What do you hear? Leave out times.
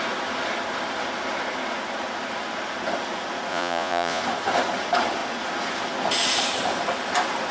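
Budapest Type UV trams running past on street track, steel wheels clacking irregularly over rail joints and switches, with the steady rumble of the moving cars.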